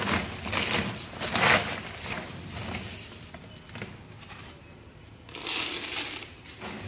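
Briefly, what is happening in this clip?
A woven plastic feed sack rustles and crinkles as hands open it and scoop dry feed sticks and pellets from inside.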